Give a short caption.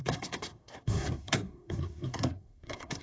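Inkjet printer mechanism clattering in irregular bursts of clicks and knocks over a stop-start motor buzz: a printer on the verge of failing completely.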